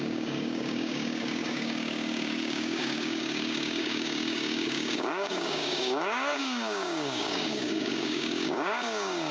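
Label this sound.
motorcycle exhaust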